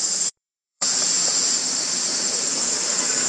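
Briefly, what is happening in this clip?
Steady high-pitched drone of forest insects, with a few short calls that bend in pitch.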